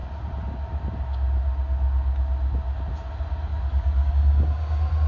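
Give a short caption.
Diesel freight locomotives approaching a grade crossing, a low engine rumble growing louder.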